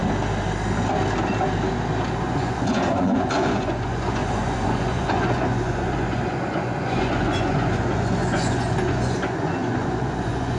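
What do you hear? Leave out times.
JCB tracked excavator's diesel engine running steadily while its bucket works through riverbed stones and gravel, with several sharp knocks along the way.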